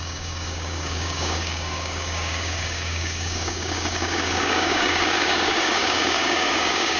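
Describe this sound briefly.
Weco Hans Dampf silver fountain firework burning.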